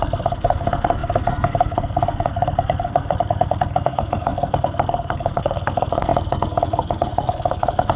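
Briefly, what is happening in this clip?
Suzuki RG80 single-cylinder two-stroke engine running on a stand, with a rapid firing beat.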